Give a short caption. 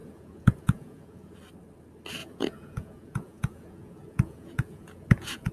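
Stylus tapping and scraping on a tablet screen during handwriting.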